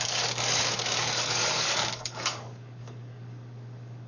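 Carriage of a bulky double-bed knitting machine being pushed across the needle beds to knit a row: a rasping clatter for about two seconds, ending in a couple of sharp clicks as it stops at the end of its run.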